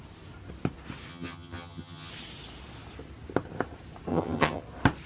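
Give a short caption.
Hands opening the cardboard box of an Apple Pencil (2nd generation): paper and cardboard tearing and scraping, with clicks and taps from the box lid and inner tray.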